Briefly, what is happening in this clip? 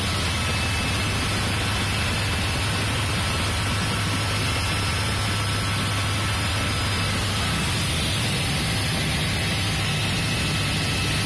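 Robinson R66 helicopter in flight heard from inside the cabin: the steady, loud drone of its rotor and Rolls-Royce RR300 turboshaft engine, with thin steady whines over a low rumble.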